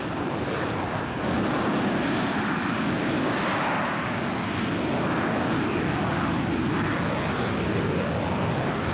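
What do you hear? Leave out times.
F-4F Phantom II jet engines (twin J79 turbojets) at takeoff power with afterburner.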